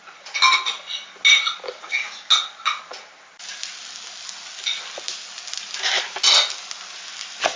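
A few sharp metallic clinks and scrapes against a wood-fired cookstove's iron top, then a pancake sizzling on the hot stovetop as a steady hiss, with scattered ticks and one sharp click near the end.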